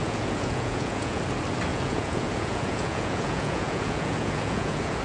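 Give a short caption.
Heavy rain pouring steadily onto a wet paved street.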